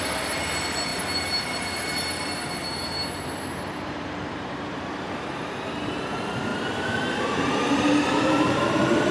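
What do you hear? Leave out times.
Red electric multiple-unit train, a DB class 440, pulling away from the platform.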